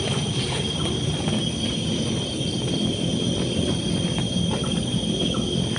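Night insects chirring in a steady chorus: several high, unbroken tones held without a break, over a faint low rumble.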